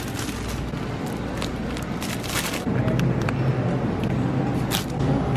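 Supermarket ambience: a steady low hum that grows stronger about two and a half seconds in, with scattered short clicks and rustles from a handheld camera moving past the shelves.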